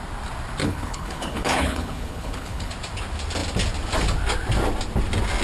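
Plastic portable toilet door being opened and handled on the way in: scattered clicks, knocks and rustles from the door, latch and plastic walls, the loudest knocks near the end.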